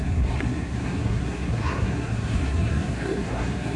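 Low steady rumble of an idling school bus engine, mixed with wind buffeting the microphone.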